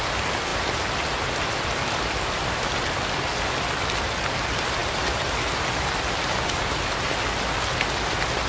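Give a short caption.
Steady rain falling, an even hiss with scattered individual drops ticking through it; no thunder.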